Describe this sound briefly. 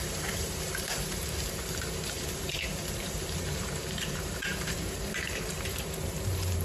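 Eggs and spice paste frying in oil in a nonstick pan, a steady low sizzle. Scattered sharp taps and cracks stand out, about six in all, as eggshells are broken open over the pan.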